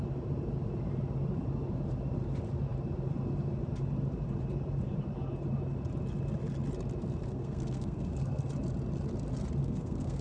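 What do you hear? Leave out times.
Steady cabin noise inside a Boeing 737-800 in flight: the drone of its CFM56 turbofan engines and rushing airflow, with a constant low hum.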